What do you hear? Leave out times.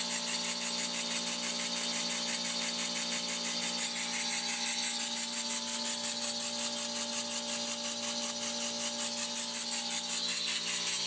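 Homemade model single-acting stationary engine starting up and running on 130 PSI compressed air.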